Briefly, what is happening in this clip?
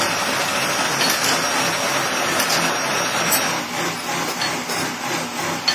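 Steady clattering noise of metalworking machinery running in a workshop, with a few sharp metallic clicks as steel sprocket blanks are handled on a stack.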